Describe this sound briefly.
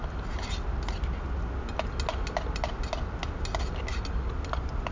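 Metal spoon clinking and scraping inside a small metal camping pot while eating from it.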